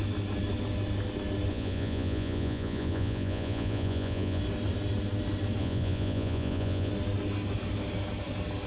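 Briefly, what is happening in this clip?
Currys Essentials front-loading washing machine tumbling its drum through sudsy wash water: a steady motor hum with water swishing.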